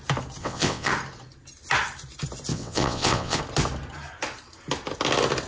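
Cutlery knocking and scraping against dishes as shepherd's pie is cut and dished up: a run of irregular sharp clinks and taps.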